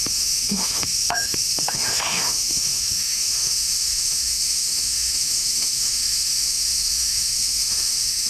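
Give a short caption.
A dense, steady chorus of summer cicadas, a loud high-pitched buzz that never lets up. A few light knocks and clicks come through under it.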